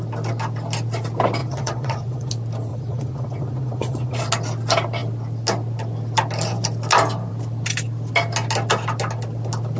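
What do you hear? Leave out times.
Hand tools clicking and clinking against metal as work starts on the air-cooled VW engine's rusted bolts and nuts: scattered, irregular clicks and knocks.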